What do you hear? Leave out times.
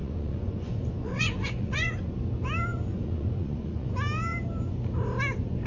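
Domestic cat meowing over and over: short, high-pitched meows, often two or three close together.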